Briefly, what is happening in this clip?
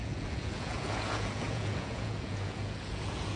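Small harbour waves lapping against the rocky base of a concrete seawall, with wind buffeting the microphone, over a steady low hum.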